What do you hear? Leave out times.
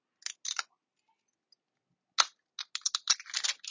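Handling noise from objects being moved.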